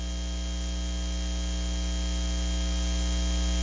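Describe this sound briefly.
Steady electrical mains hum with a ladder of buzzing overtones and hiss.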